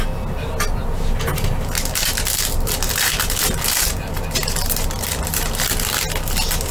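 Foil trading-card pack wrapper being torn open and crinkled by gloved hands, the loudest tearing and crackling coming between about one and a half and four seconds in.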